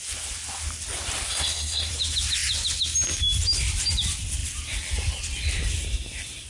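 A small bird calling: a quick run of about eight short high chips, then a few short whistled notes, over an uneven low rumble.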